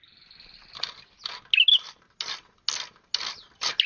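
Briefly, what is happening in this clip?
Caged prenjak merah calling in agitated, fighting mode: sharp high chirps repeated in fast runs with short gaps, mixed with sharp clicks.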